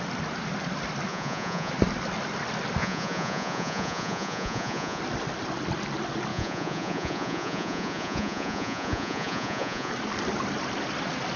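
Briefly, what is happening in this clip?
Rushing water of Naramata Creek, a steady hiss that grows gradually louder, with a few brief clicks.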